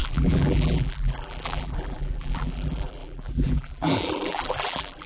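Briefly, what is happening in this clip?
Running shoes squelching and splashing step by step through deep, waterlogged mud and muddy puddles.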